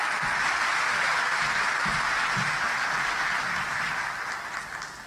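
Audience applauding, steady at first and then dying away over the last couple of seconds.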